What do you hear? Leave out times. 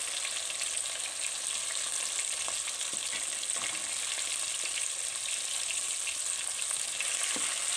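Gram-flour-coated fish pieces frying in hot oil: a steady sizzle with a few sharp clicks.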